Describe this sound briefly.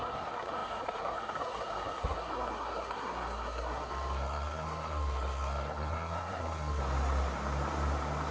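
Scale RC tipper truck at work.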